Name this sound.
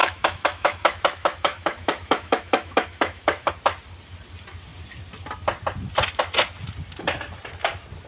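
tapping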